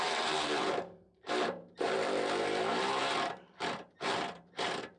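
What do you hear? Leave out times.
Power tool driving a nut onto an exhaust heat shield stud.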